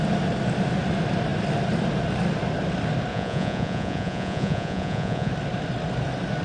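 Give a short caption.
Small single-cylinder clone kart engines running on the dirt track, a steady drone that holds throughout.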